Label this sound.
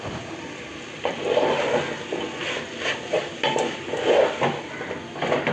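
spatula stirring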